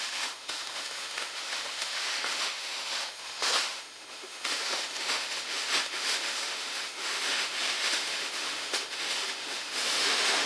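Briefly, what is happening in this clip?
Paper wrapping crinkling and rustling as a small item is unwrapped by hand.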